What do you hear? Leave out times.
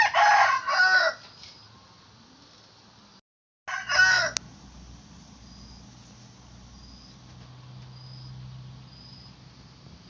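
Rooster crowing.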